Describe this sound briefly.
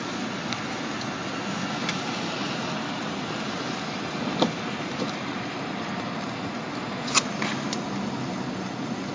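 Car running, heard from inside the cabin as a steady hum, with a few light knocks scattered through it.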